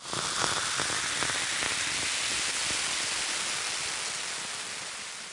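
A steady hiss of noise, with a few faint crackles in the first second or so. It starts abruptly and fades out near the end.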